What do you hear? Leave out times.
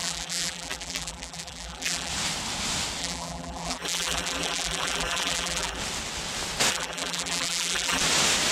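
Mylar space blankets crinkling and rustling loudly as they are pulled down and bunched up by hand, in irregular crackly surges.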